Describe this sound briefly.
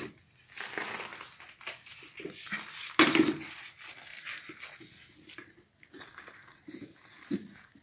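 A pitbull puppy scuffling and chewing on gravelly dirt: irregular crunching, scratching and rustling.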